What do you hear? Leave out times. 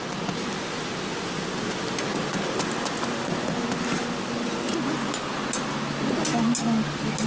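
Steady sizzle of food frying on a flat steel griddle, with metal tongs and a spatula clicking and scraping against the steel at irregular intervals.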